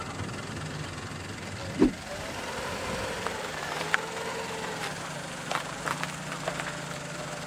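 Car engine running with a knocking noise, which the owner complains of as noisy again. There is a thump nearly two seconds in, and a few light clicks later.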